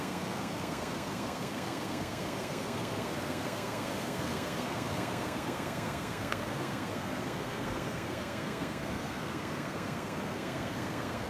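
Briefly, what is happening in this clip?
Whitewater of a mountain creek rushing down smooth granite slabs.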